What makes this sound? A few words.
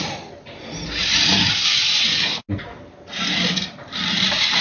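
robot motors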